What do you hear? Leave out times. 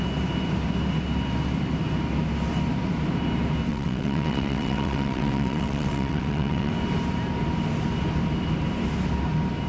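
Motorboat engines running steadily at speed: a continuous low rumble with a thin steady whine above it, mixed with the rush of wind and water as the hull runs through chop.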